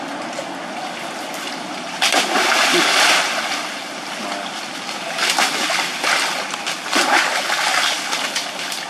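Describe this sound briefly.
Macaques splashing into moat water.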